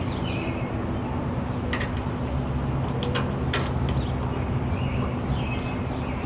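A few sharp, faint metal clicks, the loudest nearly four seconds in, as a bolt on a trimmer-rack bracket is tightened by hand, over a steady low hum with birds chirping now and then.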